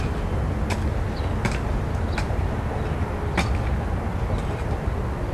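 Wind buffeting the microphone as a steady low rumble, with five sharp knocks at irregular intervals of under a second, the loudest about three seconds in.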